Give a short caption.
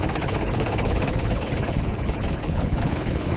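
Rental go-kart engines running close by, the onboard kart's own engine among several others, as the kart pulls away from the pit lane and out onto the track.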